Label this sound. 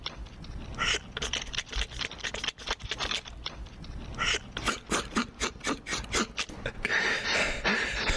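hamster eating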